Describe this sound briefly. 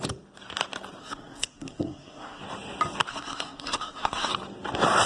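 Thin plastic blind bags crinkling and crackling as they are handled and opened, in scattered sharp crackles.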